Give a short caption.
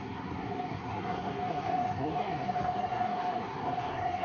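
Diesel trucks labouring up a steep grade.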